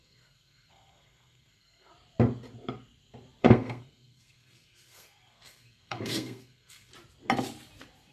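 Hard knocks of the meat grinder's metal parts (screw auger and locking ring) being set down on a wooden table, two sharp ones about two and three seconds in. These are followed by three clattering knocks as a glass bowl is moved on the table.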